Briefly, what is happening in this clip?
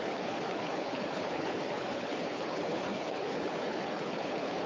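Shallow mountain stream rushing over rocks: a steady, even rush of water.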